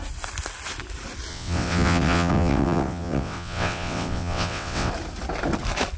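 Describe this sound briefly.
Handling noise from a plastic-wrapped food basket being pulled out of a wooden truck bed.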